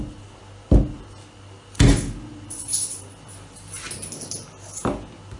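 A hand slapping down on a cloth mat over a table, five dull thumps, the loudest about two seconds in. Light metallic clinks of coins come with that slap and in the pause after it.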